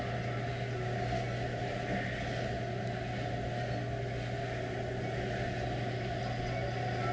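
A steady low hum with no distinct knocks or clanks.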